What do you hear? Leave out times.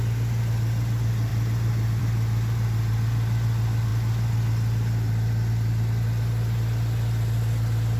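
Chevrolet 350 small-block V8 in a 1985 Chevy C10 idling steadily with a low, even hum.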